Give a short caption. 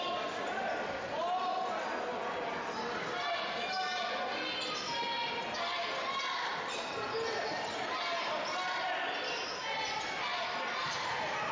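Spectators' voices filling a school gym during a basketball game, many people talking and calling out at once at a steady level, with a basketball bouncing on the hardwood court.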